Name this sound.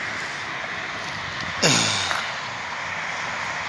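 road traffic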